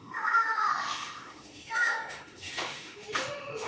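A cat meowing faintly twice: a long call that falls in pitch about half a second in, then a short one about two seconds in, followed by a few soft knocks.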